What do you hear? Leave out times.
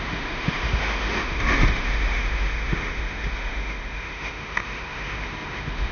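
Whitewater rapids rushing and splashing around an inflatable raft, a steady watery rush with a few sharp knocks.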